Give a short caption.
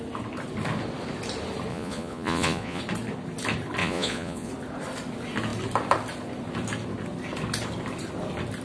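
Wet chewing and lip smacks of two people eating luchi and potato curry with their fingers, with soft squishes as their fingers tear bread in the gravy.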